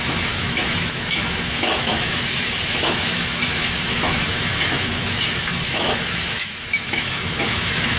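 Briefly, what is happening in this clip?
Snow peas and beef frying in a hot wok with a steady sizzle, while a metal wok spatula and ladle scrape and clink against the pan in quick, irregular strokes as the stir-fry is tossed.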